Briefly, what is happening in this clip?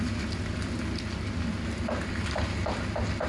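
Metal spatula clacking and scraping against a stainless steel wok while stir-frying noodles.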